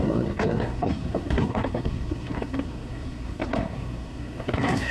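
A few scattered knocks and clicks with some rustling, from a person moving about and handling things close to the camera, with a denser cluster of knocks near the end.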